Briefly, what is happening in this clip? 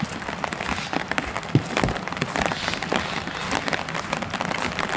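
Light rain falling steadily, a soft pattering hiss full of small drop ticks.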